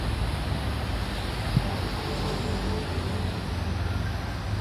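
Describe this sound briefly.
Steady city road traffic.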